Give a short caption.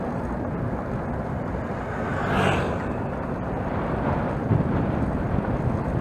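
Wind rushing over an action camera's microphone while riding a bicycle, with steady tyre and road noise.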